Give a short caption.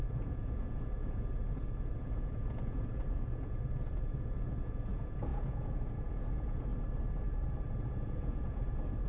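Diamond DA-20's piston engine and propeller running at low taxi power, a steady drone heard from inside the cockpit.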